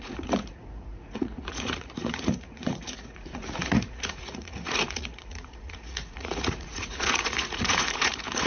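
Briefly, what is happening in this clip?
Close-up handling noises: crinkling and tearing.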